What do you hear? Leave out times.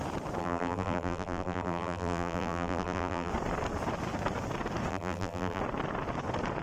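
A car driving through a narrow rock tunnel: steady engine and tyre noise throughout.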